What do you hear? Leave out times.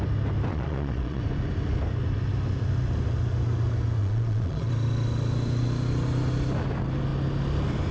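Motorcycle engine running under way, heard from the bike with wind noise on the microphone.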